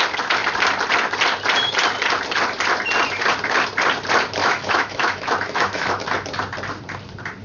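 Audience clapping in unison, a steady rhythm of about four claps a second that dies away near the end.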